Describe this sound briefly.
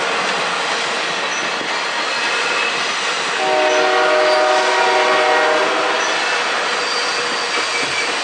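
Circus train passenger cars rolling past, their wheels clicking steadily over the rails.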